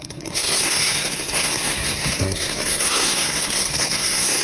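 Thin plastic glove crinkling and dry amaryllis bulbs rustling in a cardboard box as the bulbs are handled, starting about half a second in and going on unevenly.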